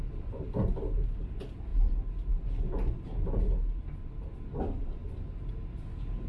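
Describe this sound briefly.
Chiba Urban Monorail suspended car running, heard from inside the front of the car.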